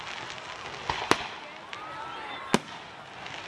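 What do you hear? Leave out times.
Aerial fireworks shells bursting: several sharp bangs at irregular intervals.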